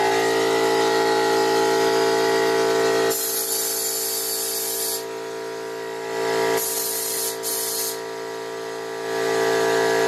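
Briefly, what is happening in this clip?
Air compressor running steadily with a pitched motor hum.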